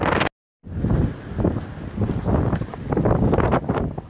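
Strong wind buffeting the microphone in uneven gusts, a deep rumbling noise, broken by a brief dead silence about half a second in where the recording cuts.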